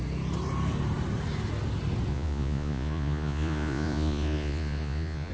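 Street traffic: a car and a motorbike passing close by, their engines running under a steady low rumble.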